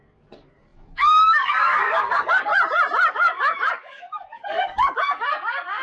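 A woman screams in fright about a second in, a sudden high shriek. She then keeps shrieking and laughing in panic, with a short pause about two-thirds of the way through.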